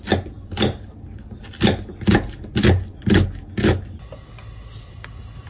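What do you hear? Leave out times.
Food sizzling and frying in a hot pan.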